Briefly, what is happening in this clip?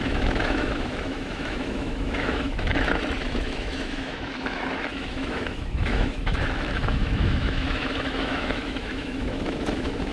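Mountain bike riding fast down a dirt trail: tyres rolling over packed dirt and loose rock, with the bike knocking and rattling over bumps and wind rumbling on the microphone.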